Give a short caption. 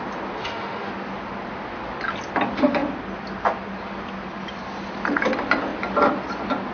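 Small metal carburettor parts being placed by hand into the fluid-filled stainless steel tank of an ultrasonic cleaner: splashes and clinks of metal in liquid, in several short bursts.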